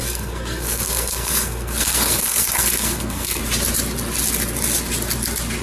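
Plastic cling wrap crinkling and crackling as it is folded and rolled around a log of soft butter, with a louder patch of crinkling about two seconds in.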